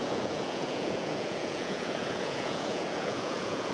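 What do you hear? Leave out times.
Steady rushing of flowing water, an even, unbroken noise.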